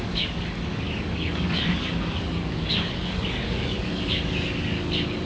勇士堡, Lieyu Township - Birds singing
Birds singing, Abandoned military facilities
Zoom H2n MS +XY
4 November, ~09:00